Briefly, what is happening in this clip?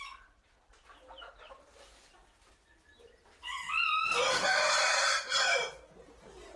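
Caged aseel chickens clucking on and off.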